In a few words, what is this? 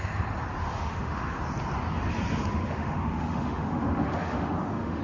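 engine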